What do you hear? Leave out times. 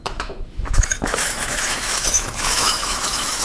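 Small charms rattling and clinking together as they are shaken in a container: two long spells of continuous jangling, with runs of separate small clinks between and after them.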